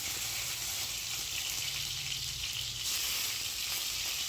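Hot oil sizzling in a kadhai as wet, halved tomatoes are set into it. The sizzle is a steady hiss that gets louder as a tomato goes in at the start and again about two and a half seconds in.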